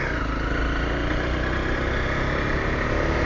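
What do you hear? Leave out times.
Honda CRF250L's single-cylinder four-stroke engine running steadily while riding on a dirt track.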